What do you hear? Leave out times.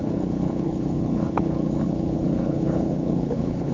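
An engine running steadily at idle, a low even hum.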